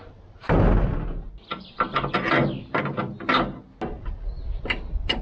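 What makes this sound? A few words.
wood knocks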